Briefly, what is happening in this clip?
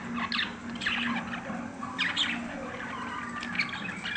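Small pet parrots chattering.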